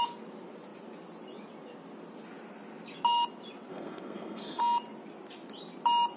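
Afanda ZKC-3501 handheld Android terminal's barcode scanner giving four short, identical beeps at uneven gaps of one to three seconds, each beep the confirmation of a successful QR code or barcode read.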